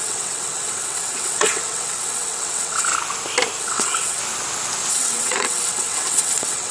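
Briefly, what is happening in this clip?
Honeybees buzzing around a hive, with a few sharp plastic clicks and knocks from syrup-feeder bucket lids being handled.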